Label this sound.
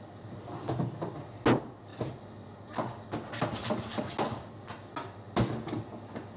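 pizza peel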